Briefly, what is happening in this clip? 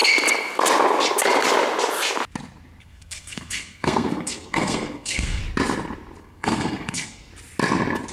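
Tennis ball repeatedly struck by rackets and bouncing on a hard indoor court, sharp pops echoing in the hall, with a few short shoe squeaks.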